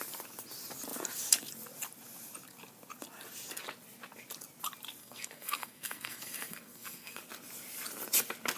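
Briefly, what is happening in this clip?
Gum chewing close to the microphone, with the crinkle and rustle of paper activity sheets being handled and turned.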